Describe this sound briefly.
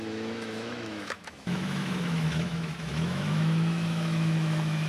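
1998 Suzuki Vitara's 1.6-litre four-cylinder engine working under load as it crawls up a muddy rut, its note rising and falling with the throttle.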